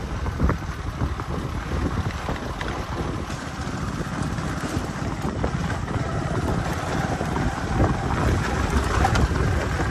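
Wind buffeting the microphone during a ride on a rough dirt track, over the steady low rumble of the moving vehicle.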